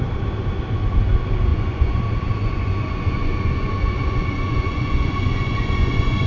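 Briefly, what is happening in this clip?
Siemens Desiro HC electric multiple unit (class 462) approaching the platform.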